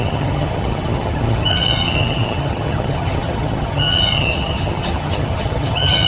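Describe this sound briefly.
A bird calling over and over.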